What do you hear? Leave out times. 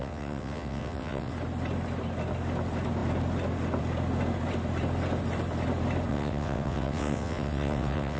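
Rice combine harvester's engine running steadily while its unloading auger discharges harvested grain, a constant low mechanical drone.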